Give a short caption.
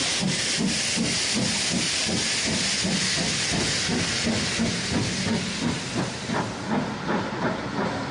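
GWR tank steam locomotive hissing steam while standing.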